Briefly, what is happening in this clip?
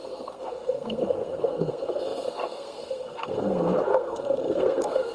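Underwater sound of a diver's breathing.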